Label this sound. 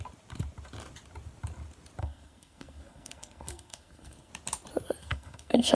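action figure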